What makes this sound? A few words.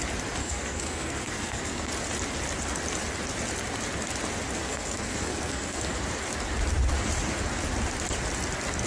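rain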